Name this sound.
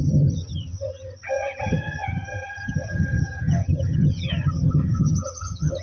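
rooster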